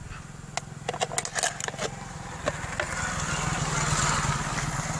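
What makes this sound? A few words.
plastic funnel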